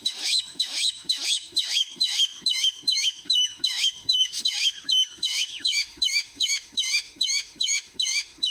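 A caged barred rail (tikling) calling: a long run of loud, harsh, high-pitched notes repeated about three times a second, which cuts off suddenly near the end.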